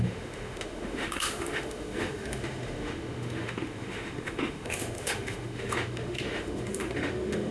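Corn chips being bitten and chewed close to the microphone: irregular crisp crunches, sharpest right at the start and again about a second in.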